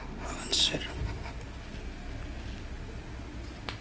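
A short breathy exhale or whisper from a person about a second in, then a single sharp click near the end, over a steady low hum.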